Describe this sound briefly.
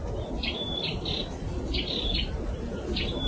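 A bird chirping over and over.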